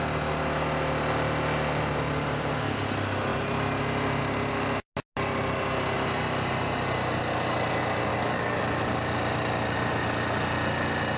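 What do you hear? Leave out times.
Quad ATV engine running while riding a dirt trail, its pitch stepping up and down as the throttle changes.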